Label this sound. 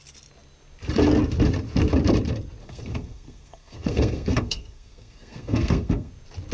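fish on deck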